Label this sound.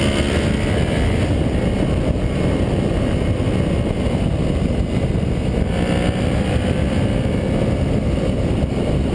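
motorcycle engine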